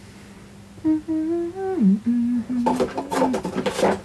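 A woman humming a short tune with her mouth closed, starting about a second in: a few held notes that step up, then drop low and hold. Near the end come a run of clicks and rustles.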